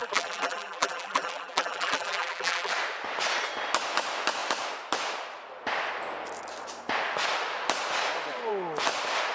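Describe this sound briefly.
Handgun fire: strings of sharp, loud shots, often two in quick succession.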